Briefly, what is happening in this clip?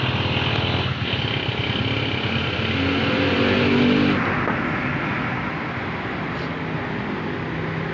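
A motor vehicle engine running, its level rising and falling.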